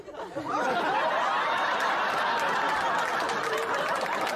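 Studio audience breaking into laughter less than a second in and laughing on steadily, many voices at once.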